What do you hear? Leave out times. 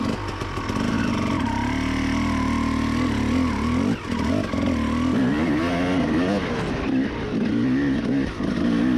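Dirt bike engine being ridden, revving up and falling back again and again.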